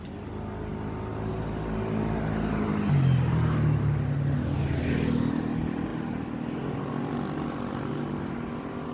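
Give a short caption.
Street traffic.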